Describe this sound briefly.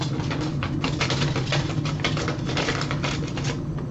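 Hands handling a paper CD label and tape: a run of small, irregular clicks and rustles over a low steady hum.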